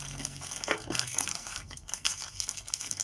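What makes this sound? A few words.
plastic bag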